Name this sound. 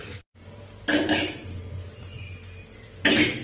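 frying dosa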